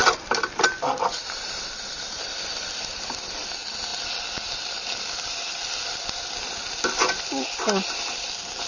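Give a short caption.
Beef ribs sizzling steadily on a cast iron grill over hot charcoal briquettes in a camp oven.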